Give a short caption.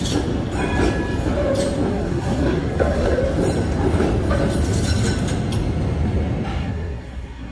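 PCC tram running through a tunnel over curved track and points, its rumble building as it approaches and loudest as it passes, with squealing wheels and sharp clacks over the rail joints.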